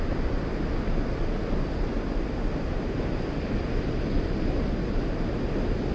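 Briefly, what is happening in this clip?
Wind buffeting the microphone: a steady low rumbling rush with no distinct events.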